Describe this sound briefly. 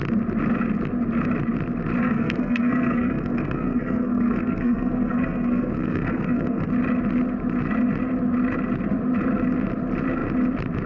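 Bicycle rolling along a concrete street at cruising speed.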